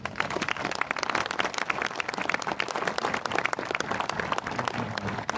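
Audience applauding, many people clapping, the clapping thinning out near the end.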